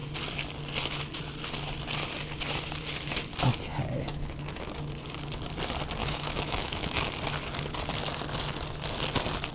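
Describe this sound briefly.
Small plastic bags of diamond-painting rhinestone drills being handled: a continuous crinkling and rustling of the plastic with many sharp crackles.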